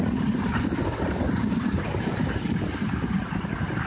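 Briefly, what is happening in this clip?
Loud wind buffeting the microphone, with skis running in the groomed classic track, during a straight downhill run on cross-country skis.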